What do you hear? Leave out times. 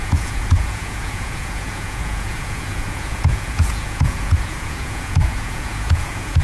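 Computer mouse clicks at irregular intervals, about ten in all, over a faint low hum.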